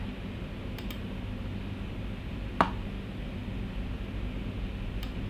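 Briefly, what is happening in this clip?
Computer mouse clicking: a handful of short, sharp, scattered clicks.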